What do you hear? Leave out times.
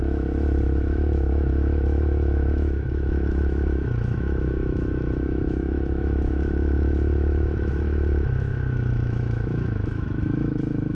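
Hawk 250 dual-sport motorcycle's single-cylinder engine running at a steady cruising throttle.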